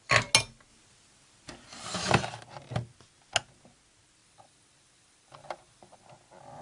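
Plastic knocks, clicks and rubbing as the green plastic soldering fume extractor is handled and set down on the bench, the loudest two knocks about half a second in. Near the end its 12 V fan starts, a rising hum with a rush of air that settles into a steady whir.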